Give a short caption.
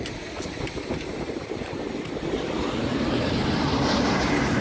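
Steady roar of aircraft engines on an airport apron, mixed with wind on the microphone.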